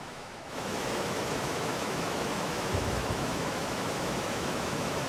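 Small woodland waterfall pouring over rocks into a pool: a steady rush of water that steps up louder less than a second in and then holds even.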